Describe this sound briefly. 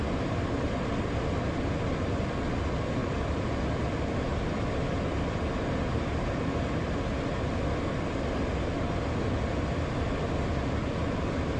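Steady cockpit noise of a HondaJet on approach: the rush of airflow over the cockpit and the hum of its two GE Honda HF120 turbofans, even in level, with no change throughout.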